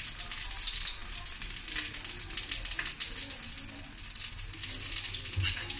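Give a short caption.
Threadfin fish fillet sizzling and crackling as it pan-fries in hot oil.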